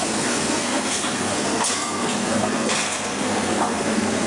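Food sizzling on a hot steel teppanyaki griddle, with flat metal spatulas scraping and clinking against the plate several times as bean sprouts are turned.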